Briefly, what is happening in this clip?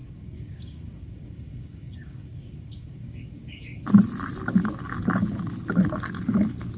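Birds chirping faintly over a steady low hum.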